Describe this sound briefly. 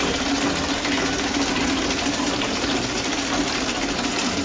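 Water pouring and splashing inside the plastic-bottle water wheel of a homemade washing-machine-motor generator, over a steady machine hum as the rig spins.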